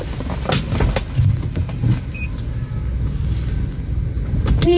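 Hyundai Grand i10 running, heard from inside the cabin as a steady low rumble, with two sharp clicks about a second in and a short pitched squeak or beep near the end.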